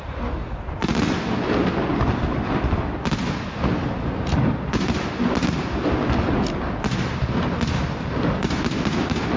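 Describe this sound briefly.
Castillo fireworks display by Pirotecnia Martí: a continuous rumble of launches and bursts with dozens of sharp shell bangs, coming in quick clusters with short lulls between them, each bang trailing off in an echo.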